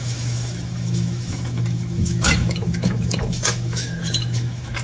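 Two sharp metal clicks about a second apart as a GY6 engine's cylinder head is handled and worked loose, over a steady low hum.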